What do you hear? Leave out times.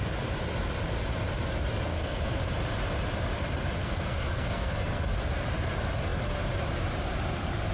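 Victoria Falls on the Zambezi River: the water pouring over the gorge makes a dense, steady rush.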